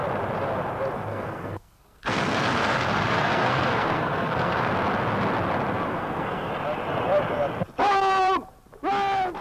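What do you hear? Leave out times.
Heavy artillery firing and shells bursting in a dense, continuous din of gunfire.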